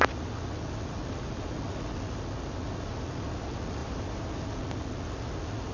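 Steady drone of a 1948 Ercoupe 415-E's Continental O-200 engine in level cruise, heard from inside the cockpit, with the sound sitting low and even.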